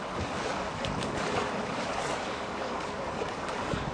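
Oars working in the water and knocking now and then in the rowlocks of a small wooden rowing boat, with wind noise on the microphone.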